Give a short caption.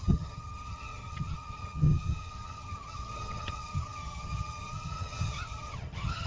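Small RC quadcopter's electric motors whining at a steady high pitch.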